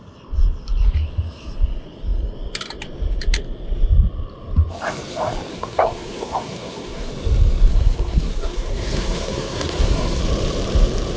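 Butter, shallots and diced butternut squash starting to sizzle in a pot on a gas-fuelled Trangia camping stove. The frying hiss sets in about four and a half seconds in and grows louder a few seconds later, with a few light clicks of the pot being handled. Wind buffets the microphone throughout.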